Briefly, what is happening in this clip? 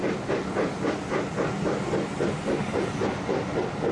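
Steam locomotive working a passenger train past: sharp, regular exhaust beats with hissing steam and the rumble of the carriages rolling by. The beats come closer together.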